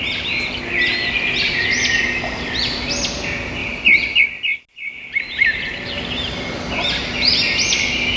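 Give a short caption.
Birds singing in woodland.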